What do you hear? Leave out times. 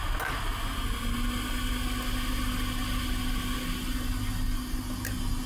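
Hot air rework station's blower running as a steady hiss.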